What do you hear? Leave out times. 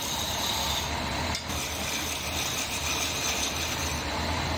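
Wood lathe motor running at a steady hum while a hand-held gouge cuts the spinning wooden workpiece with a continuous hissing scrape.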